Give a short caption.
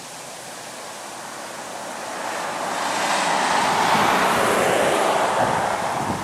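Pilot car passing at highway speed.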